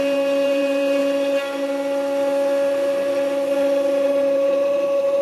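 800 W CNC router spindle running with a steady whine while its engraving bit mills an aluminium cylinder turned on the rotary fourth axis. The sound drops out briefly at the very end.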